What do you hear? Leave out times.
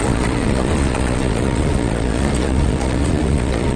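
Indoor escalator running, a steady mechanical rumble with a faint steady hum, heard while riding it down.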